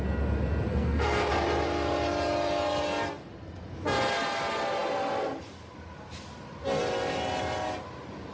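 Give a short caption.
Union Pacific diesel freight locomotive's air horn sounding five blasts for a grade crossing.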